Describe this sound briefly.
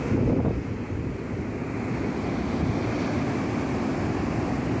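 Muddy floodwater rushing and churning down a concrete dam spillway, a steady loud wash of water noise, with wind buffeting the microphone now and then.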